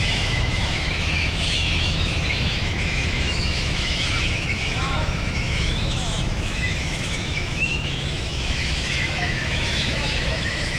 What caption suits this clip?
Soundscapes > Urban
Hundreds of flying foxes (acerodon jubatus) at Puerto Galera. (take 3) I made this recording at dusk, in Puerto Galera (Oriental Mindoro, Philippines) while hundreds (maybe thousands ?) flying foxes were screaming and started to fly. In the background, one can hear the noise and hum from the town. Recorded in July 2025 with a Zoom H5studio (built-in XY microphones). Fade in/out applied in Audacity.